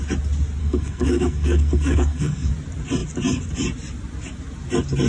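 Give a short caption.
Pencil sketching on paper: faint, short scratching strokes in quick, irregular succession.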